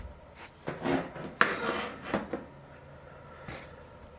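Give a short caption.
A soldering iron and a small alligator-clip holder being handled and set down.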